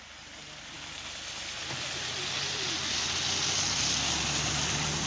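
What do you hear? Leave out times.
Toyota Land Cruiser Prado SUV driving up close on a slushy snow-covered road.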